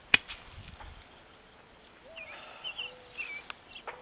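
A single sharp knock about a third of a second in, then songbirds chirping and whistling with short calls from about halfway through.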